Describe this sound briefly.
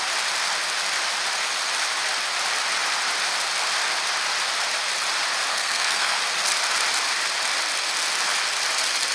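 Steady rattling hiss of a bicycle ride picked up by a camera mounted on the bike: tyre and vibration noise rolling along a paved bike path.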